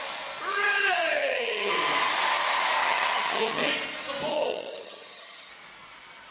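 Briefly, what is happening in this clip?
Studio crowd cheering and shouting, with single voices calling out over the noise.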